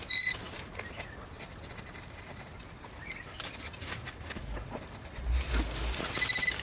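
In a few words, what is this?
trowel digging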